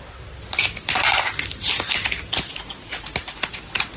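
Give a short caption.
Hands squeezing and kneading soft slime, with bursts of squishy crackling.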